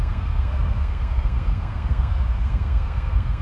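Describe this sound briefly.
Typing on a computer keyboard.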